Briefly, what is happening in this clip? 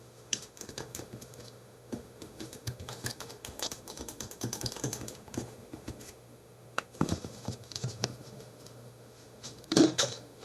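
Handling noise close to the microphone: irregular clicks, taps and scrapes.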